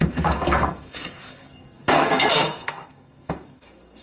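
Hammer blows breaking up an old tiled kitchen countertop, the tiles cracking loose with clattering shards. There are two main crashes, one just after the start and one about two seconds in, then a smaller knock near the end.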